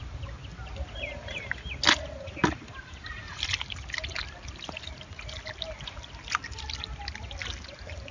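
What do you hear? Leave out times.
Muddy water sloshing and splashing as hands and a metal bowl scoop and push through a shallow puddle, with scattered trickles and short splashes.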